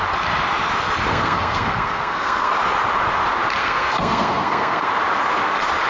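Ice hockey play on the ice: steady scraping of skate blades, with a few sharp clacks of sticks and puck, the loudest about four seconds in.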